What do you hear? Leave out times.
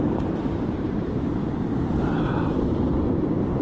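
Steady rush of surf washing up the sand, mixed with wind on the microphone.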